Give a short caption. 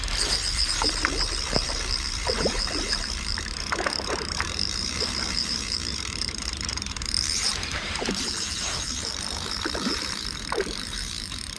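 Spinning reel being cranked on an ultralight rod, its gears whirring steadily as line is wound in, with small clicks from handling the reel.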